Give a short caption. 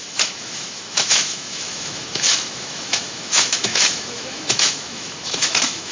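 Dry millet stalks being struck and cracked as a harvested field is cleared by hand.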